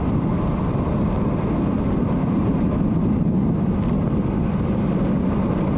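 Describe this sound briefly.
Wind rushing over the handlebar camera's microphone, with tyre and road noise from a bicycle moving at speed through a street.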